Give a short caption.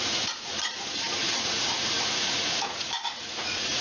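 Diced carrots, celery and onion sizzling in hot oil in a stainless steel pot, stirred with a metal spoon that clicks and scrapes against the pot.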